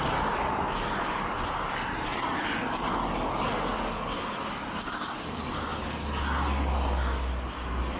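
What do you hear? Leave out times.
Road traffic: cars driving past on a wide street, a steady wash of tyre and engine noise.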